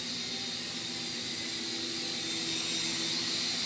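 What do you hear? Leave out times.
World Tech Toys HeliCommand toy RC helicopter flying: its small electric rotor motors and blades give a steady high whine and whir. The whine rises and falls a little in pitch and level as it flies.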